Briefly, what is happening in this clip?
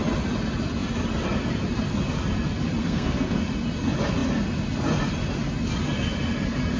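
Loaded coal cars of a Union Pacific freight train rolling past close by: a loud, steady rumble and rattle of steel wheels on the rails.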